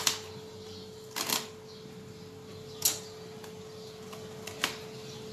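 Plastic cling film crackling in a few short bursts as fingers press it down over the rim of a glass bowl, the sharpest about two and a half seconds in.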